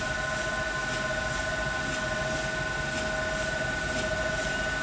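A3 UV flatbed printer running, its print carriage shuttling back and forth: a steady mechanical hum with a constant high whine and faint regular ticking.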